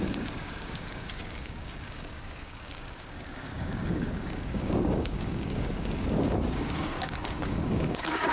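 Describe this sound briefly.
Wind buffeting a chest-mounted action camera's microphone while a bicycle is ridden.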